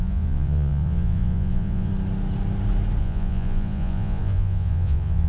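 Utility vehicle's engine heard from inside its cab, picking up speed near the start and then running at a steady pitch as it drives along.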